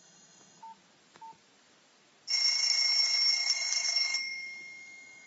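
Nokia Asha 210's built-in 'Clock alert 2' alarm tone playing through the phone's loudspeaker. It is a loud, high ringing chime about two seconds long that stops sharply and leaves a fading ring. It is preceded by two short beeps about a second apart.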